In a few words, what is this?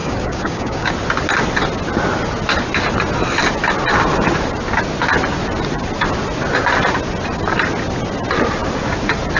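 footsteps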